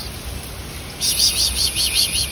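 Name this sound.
chirping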